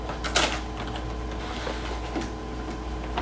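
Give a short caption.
Paper and plastic packaging of a sterile dressing kit rustling and crinkling as its paper lid is peeled back from the plastic tray.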